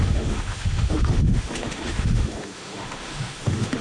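Canoe paddling on the river: water sloshing and paddle strokes, with gusts of wind rumbling on the microphone and people's voices talking indistinctly.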